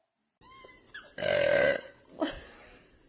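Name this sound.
burp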